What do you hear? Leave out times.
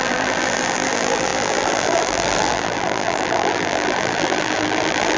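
Electric commuter train (elektrichka) standing at a station, heard from inside the carriage: a steady rumble of running equipment, with a low hum that slowly drifts in pitch.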